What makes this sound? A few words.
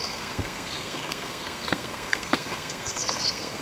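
bird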